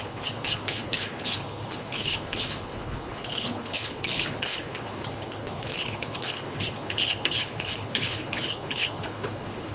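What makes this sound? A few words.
fishing reel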